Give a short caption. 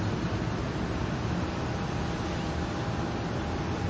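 A steady, even hiss.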